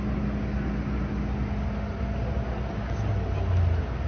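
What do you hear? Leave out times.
MTR M-train electric multiple unit heard from inside the car as it slows along a station platform and comes to a stop.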